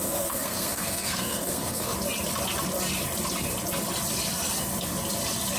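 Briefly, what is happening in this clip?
Kitchen faucet running into the sink while hands are washed under it.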